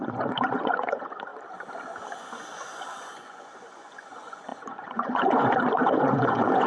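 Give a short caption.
Scuba diver breathing through a regulator underwater.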